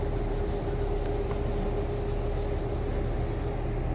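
Steady low rumble of idling and slow-moving road vehicles, with one steady droning hum running through it.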